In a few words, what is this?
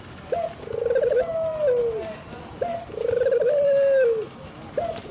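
dove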